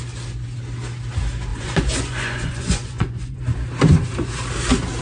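Cardboard shipping box being handled and its flaps worked open: a sharp knock about two seconds in and dull thumps near the end, over a steady low hum.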